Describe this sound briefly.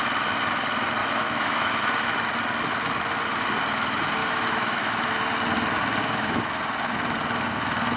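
Single-cylinder diesel engines of two-wheel walking tractors running steadily.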